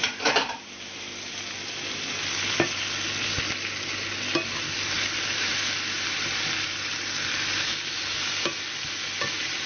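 Sliced fennel and asparagus sizzling in oil with garlic in a frying pan, stirred with a wooden spatula that knocks against the pan now and then over a steady frying hiss.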